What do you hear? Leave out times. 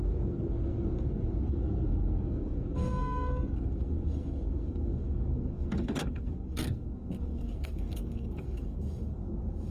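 Automated car wash machinery running, heard from inside the car: a steady low rumble.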